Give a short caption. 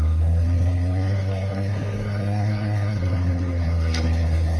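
Case wheel loader's diesel engine running and revving up and down as it works.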